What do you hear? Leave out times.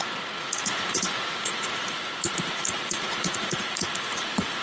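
Typing on a computer keyboard.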